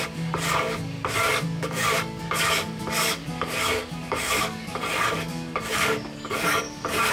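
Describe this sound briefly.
Hand card scraper, bowed between the thumbs so its burr cuts, being pushed along a wooden cane shaft.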